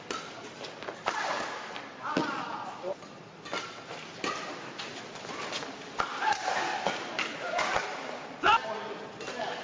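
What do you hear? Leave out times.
Badminton rackets striking the shuttlecock again and again through fast doubles rallies; the smashes give sharp cracks like a pistol shot. Players' shouts and calls come in between the strokes.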